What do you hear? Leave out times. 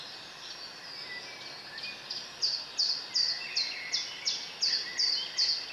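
Outdoor nature ambience of birds.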